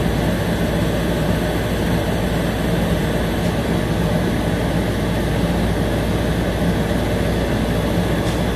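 Steady drone and hiss of building ventilation with a faint low hum, unchanging throughout.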